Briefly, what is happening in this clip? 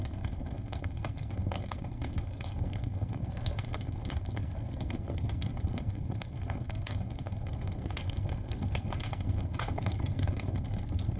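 Crackling fireplace ambience: quiet, irregular pops and crackles over a low, steady rumble.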